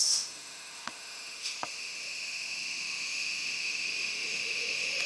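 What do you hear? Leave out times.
Tokyo Metro Namboku Line 9000 series train starting off from a station, heard from inside the car.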